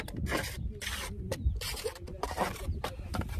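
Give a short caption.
Mason's trowel scraping and scooping wet mortar in a metal wheelbarrow and on brickwork: irregular rasping strokes over a steady low rumble.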